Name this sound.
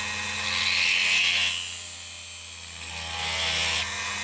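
electric drill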